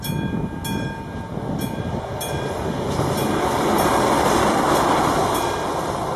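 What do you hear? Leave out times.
Classic mechanical bell of an AŽD 71 level-crossing warning signal ringing in steady, evenly spaced strokes while a train approaches and passes.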